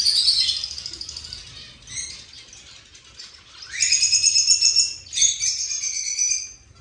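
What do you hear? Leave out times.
A mixed flock of captive cage birds, finches and cockatiels among them, chirping and calling in overlapping bursts. Some calls are short high chirps and others are longer whistled calls.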